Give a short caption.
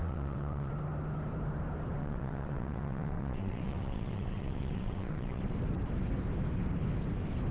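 Motorcycle engine running under way, with wind and road rush over the bike.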